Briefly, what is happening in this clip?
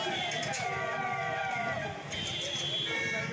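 Emergency vehicle siren in a fast yelp.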